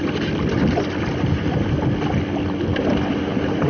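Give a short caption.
Wind buffeting the microphone over open water, with small scattered knocks and a faint steady hum underneath.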